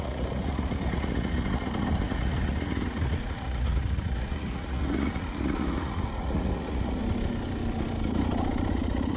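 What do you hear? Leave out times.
Dirt bike engine running as the bike is ridden along a dirt track, its note rising and falling repeatedly with the throttle.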